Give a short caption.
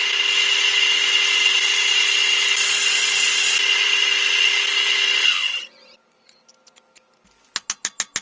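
Wood lathe running while a chisel cuts a spinning ash handle.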